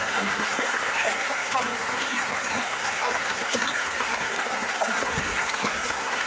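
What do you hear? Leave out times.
A shallow riffle of the Buffalo River at low water, running over rounded river stones: a steady babble dotted with many small gurgles and splashes.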